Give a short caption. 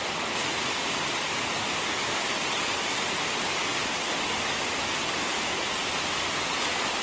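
Steady rush of river rapids, water pouring over rocks in whitewater.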